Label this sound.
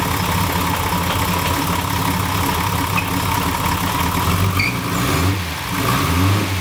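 car engine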